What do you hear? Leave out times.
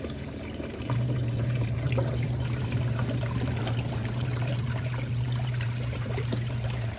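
Kuppet portable washing machine running with a load of water.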